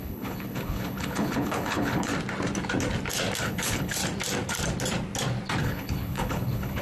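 Handheld driver clicking in quick runs as it turns and tightens the axle bolt of a scooter's front wheel, with small metallic clicks and taps of the bolt and fork. A single louder knock comes about five and a half seconds in.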